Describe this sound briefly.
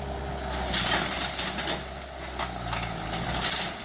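Skid steer engine running under changing load, its pitch rising and falling, with scattered cracks and crunches of wood and debris being broken during a house demolition.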